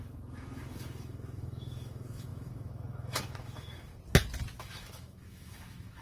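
A green papaya, knocked off the tree with a long pole, drops and hits the ground with one sharp, loud thud about four seconds in, after a lighter knock a second earlier as the pole strikes the fruit. A low steady hum runs underneath.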